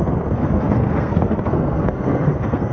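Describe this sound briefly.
Moving passenger express train running at speed, heard from on board: a steady rush of wheel and rail noise mixed with wind buffeting the microphone.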